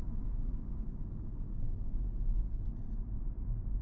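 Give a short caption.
Cabin sound of a BMW 220i (G42) driving at low speed: a steady low rumble from its B48 2.0-litre turbocharged four-cylinder and the tyres on the road.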